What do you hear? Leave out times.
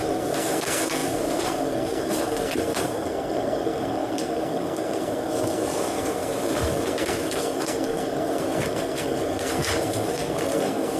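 A cat shifting about in a cardboard box of loose catnip: scattered light rustles, scratches and taps on the cardboard.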